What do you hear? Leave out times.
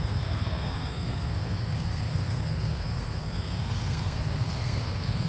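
Steady outdoor background noise: a constant low rumble under a continuous high hiss, with no distinct events.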